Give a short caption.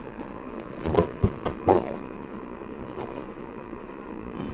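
Handling noise.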